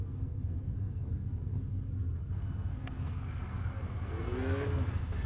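Motorhome engine running with a steady low rumble as the vehicle drives off, with a rising hiss of road and wind noise in the second half.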